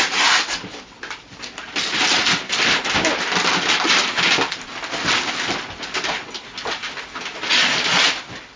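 Wrapping paper tearing and crumpling as a gift is unwrapped, in several irregular rustling bursts.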